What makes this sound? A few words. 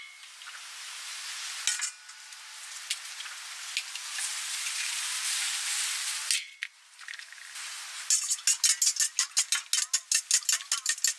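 whisk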